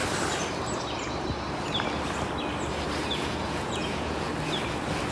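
Short high chirps from a calling animal, repeating every second or so from about one and a half seconds in, over a steady faint outdoor hiss.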